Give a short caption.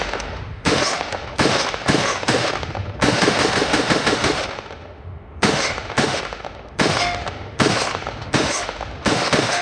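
Palmetto State Armory 20-inch Classic A2 rifle, a semi-automatic AR-15, firing .223 Remington rounds in a long string of shots.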